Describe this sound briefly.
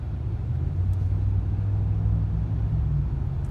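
Low rumble of slow highway traffic heard from inside a car cabin, with a semi-truck running alongside.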